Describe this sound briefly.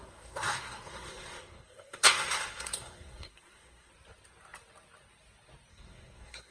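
Metal hand tools and parts clinking and clattering against a metal parts tray.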